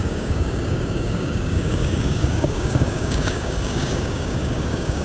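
Steady rushing of water pouring over a concrete spillway and churning below it.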